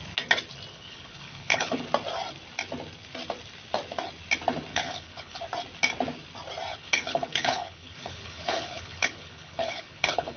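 Metal spatula scraping and clinking against a wok, in irregular strokes about one or two a second, as green chilies, tomato, garlic and shallots are stir-fried over a steady sizzle of hot oil.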